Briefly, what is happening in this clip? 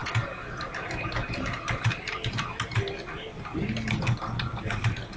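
Typing on a computer keyboard: uneven runs of key clicks as a sentence is typed out.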